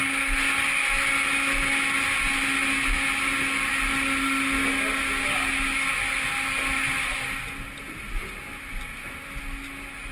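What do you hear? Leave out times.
A steady rushing hiss over a level low hum.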